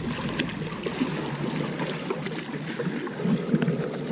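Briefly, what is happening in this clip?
Small waves lapping and trickling among shoreline rocks, with a few faint clicks.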